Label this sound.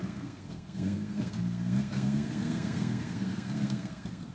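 vehicle engine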